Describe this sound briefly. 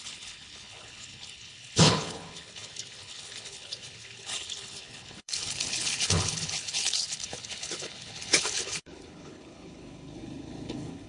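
Bolani frying in hot oil in a large aluminium pot: steady sizzling and crackling, with metal spoons scraping and clanking against the pot.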